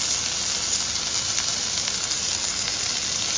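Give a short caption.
Sauce-coated chicken drumettes sizzling on a hot grill pan.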